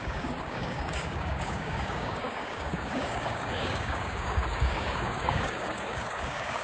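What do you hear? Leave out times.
Shallow river flowing over stones: a steady rush of running water.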